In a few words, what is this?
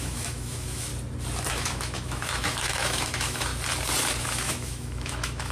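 plastic bag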